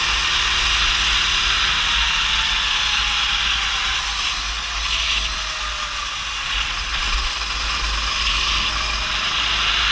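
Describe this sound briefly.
Rental go-kart engine running while driving laps.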